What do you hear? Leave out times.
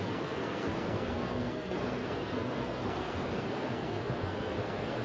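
Fast river water rushing steadily over rocks.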